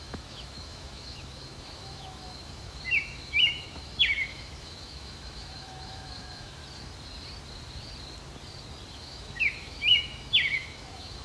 Soundscapes > Nature
Single robin? Singing on top of the tree next door 06/19/2024
nature, birdsong, bird, rural